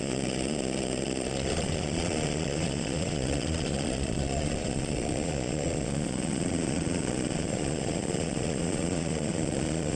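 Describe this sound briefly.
Go-kart engine running steadily as the kart drives out of the pit lane and around the track, heard from on board the kart, with other karts running close by.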